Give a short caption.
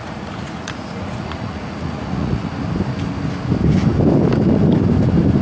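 Outdoor ambience with distant, indistinct voices over a steady low hum, broken by a few sharp clicks.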